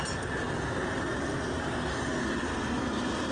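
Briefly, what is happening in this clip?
A loud, steady roar of noise that does not change, with a few faint sharp clicks of a knife on a plastic cutting board.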